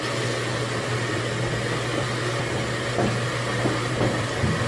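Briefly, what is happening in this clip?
Top-loading washing machine filling with water: a steady rush with a low hum, while clothes are dropped into the drum with a few soft knocks.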